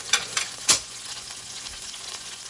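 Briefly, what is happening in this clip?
Salmon fillets frying skin-side down in hot olive oil in a skillet, a steady sizzle.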